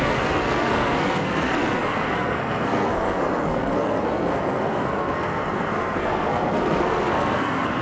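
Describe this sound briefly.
Steady loud rush of wind over an onboard camera on a powered glider in flight, with no clear motor tone above it.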